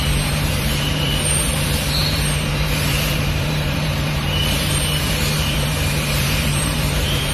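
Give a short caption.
Steady low hum with an even hiss that never changes, plus faint short high chirps now and then.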